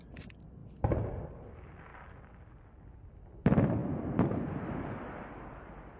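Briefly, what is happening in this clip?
Aerial firework shells bursting about half a kilometre away.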